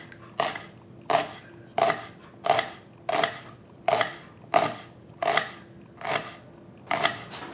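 Knife slicing through shallots onto a cutting board, a crisp cut roughly every two-thirds of a second, about a dozen cuts in a steady rhythm.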